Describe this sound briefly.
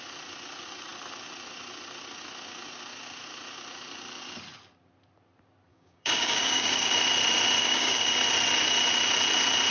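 Electric chopper (a motor unit on a clear bowl) grinding a wet onion-and-spice masala into paste. It runs in three pulses with brief stops between them, a steady motor whine each time, and the last pulse is the loudest.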